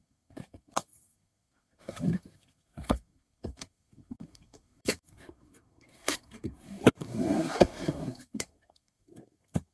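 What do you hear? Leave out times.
Cardboard figure box and its packaging being opened by hand: bursts of tearing, crinkling and scraping, with sharp clicks and taps in between.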